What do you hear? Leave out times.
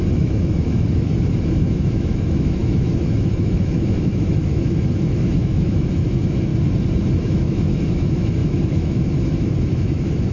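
Boeing 737-800 cabin noise during the landing rollout, heard from a seat over the wing.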